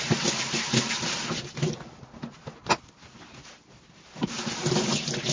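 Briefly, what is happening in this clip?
Kitchen tap running into a sink during dishwashing, with clinks and knocks of dishes and pans.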